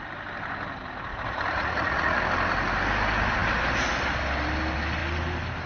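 Scania 164L 580 tractor unit's V8 diesel engine pulling away and driving close past, growing louder as it goes by, with a brief hiss about three and a half seconds in.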